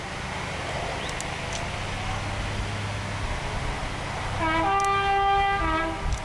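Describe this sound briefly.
Diesel locomotive engine running with a low rumble that grows louder.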